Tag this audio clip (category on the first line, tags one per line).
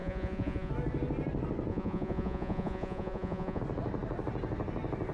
Sound effects > Vehicles
aviation
flying
helicopter